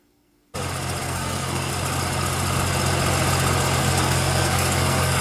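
A heavy engine idling steadily, a low hum under an even hiss, which starts suddenly about half a second in.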